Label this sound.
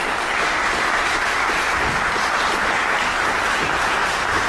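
audience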